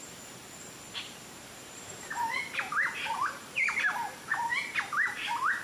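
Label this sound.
bird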